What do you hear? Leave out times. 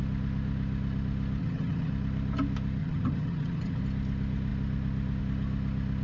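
An engine idling steadily at an even, unchanging speed, with a few light metal clinks.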